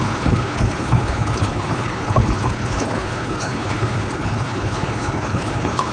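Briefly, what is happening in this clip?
Hand squishing and kneading raw chicken breasts in an oily marinade in a stainless steel bowl: wet squelches with small irregular clicks, over a faint steady hum.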